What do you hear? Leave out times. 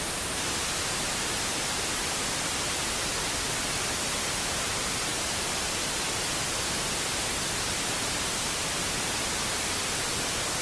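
Loud, steady hiss of static in the recording: even and unchanging, strongest in the high end, with no other sounds standing out.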